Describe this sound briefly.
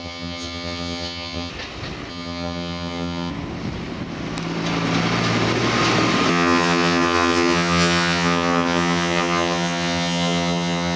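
Diesel farm tractor running under load while it tows an empty metal tipping trailer that rattles along the road.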